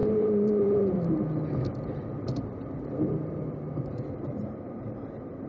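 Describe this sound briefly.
Ferrari 458 Italia's V8 engine running under a steady drone, with two bursts of acceleration where the engine note rises in pitch.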